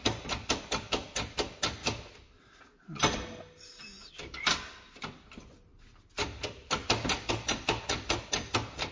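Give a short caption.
Shop press pumping its ram down to press the belt pulley onto the water pump shaft: rapid, even mechanical clicking in several long runs, with two short pauses.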